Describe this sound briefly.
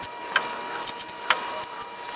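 Handling noise from foam pipe insulation being cut and fitted onto PVC pipe corners: scattered small clicks and rustling over a steady hiss.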